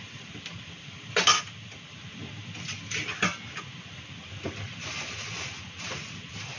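Kitchen clatter of dishes and utensils knocked on a tiled counter: one sharp clatter about one and a half seconds in, a few quicker clinks a little later, then rustling of plastic bags, over a steady low hum.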